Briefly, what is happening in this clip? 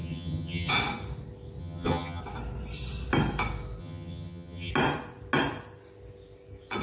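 A spoon clinking against a bowl and plate while someone eats: about a dozen sharp, irregular clinks.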